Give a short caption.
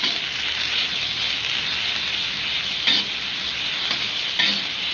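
Shimeji mushrooms sizzling in hot oil in a wok as they are stir-fried.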